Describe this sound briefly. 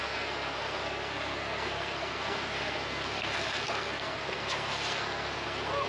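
Steady low drone of a motor cruiser's engine as it passes on the river, over an even hiss of wind and water.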